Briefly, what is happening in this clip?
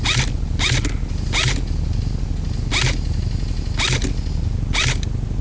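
M4-style airsoft rifle fired semi-automatic.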